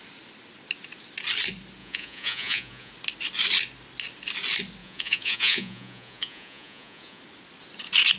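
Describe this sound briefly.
Steel kitchen knife blade drawn again and again through a Baco Sharpix tungsten-carbide pull-through sharpener, each pass a short scraping rasp.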